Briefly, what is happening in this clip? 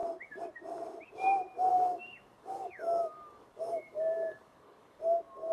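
A dove cooing.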